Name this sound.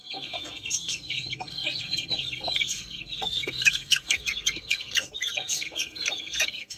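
chicks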